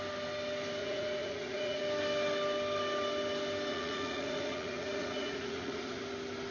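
CNC router spindle whining steadily as it cuts a laminated wood panel, with the dust extraction hissing underneath; the whine swells slightly around the middle and a higher tone joins for a few seconds.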